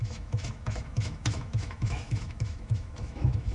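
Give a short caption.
Hands handling plastic plumbing parts. A washing-machine drain hose and a white plastic siphon rub and knock as the hose end is pushed onto the siphon's side spigot.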